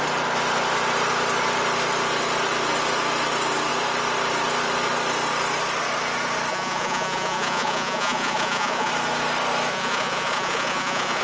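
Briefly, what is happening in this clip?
Champion 4000-watt generator's 196cc single-cylinder engine running steadily just after a cold start on choke.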